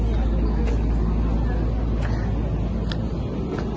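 Outdoor street ambience: a steady low rumble, with people talking faintly in the background.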